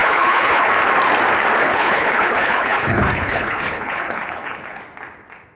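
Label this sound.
audience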